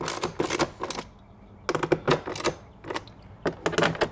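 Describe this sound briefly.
Small hand ratchet clicking in quick bursts with short pauses as it runs 8 mm nuts down to hold a car speaker in a plastic door panel.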